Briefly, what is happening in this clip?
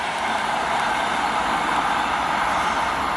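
A CP series 2240 electric multiple unit running away from the listener.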